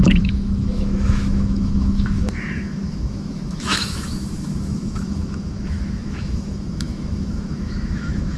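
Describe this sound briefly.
Water sloshing faintly around a man wading waist-deep in a river, over a steady low hum.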